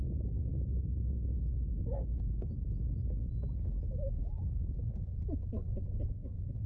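Dog whining in several short rising-and-falling cries, about one and a half, three and a half and five and a half seconds in, over a steady low rumble of wind and water.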